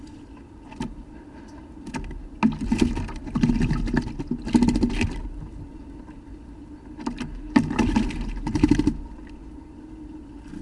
Aachen, Germany - blackbird bath
a blackbird enjoying his bath
March 2017